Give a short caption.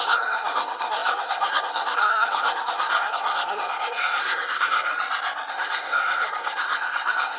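O-gauge model train running on three-rail metal track, heard from on board: a steady grinding rush of wheels and motor.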